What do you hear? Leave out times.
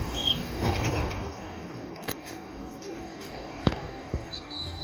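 Trolleybus folding doors working: clicks and knocks of the door mechanism.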